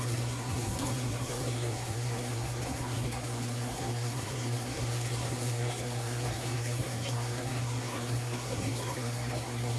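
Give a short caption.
String beans and pork in soy and oyster sauce bubbling in a wok: a steady hiss over a steady low hum.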